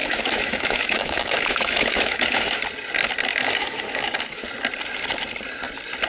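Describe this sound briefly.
Mountain bike descending a rough, rooty forest trail, heard through a mounted camera: a continuous chattering rattle from the bike and camera mount with tyres on dirt, broken by sharper knocks from roots and rocks.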